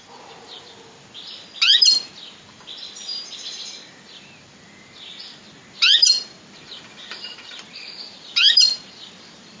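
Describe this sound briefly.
Caged European goldfinch singing.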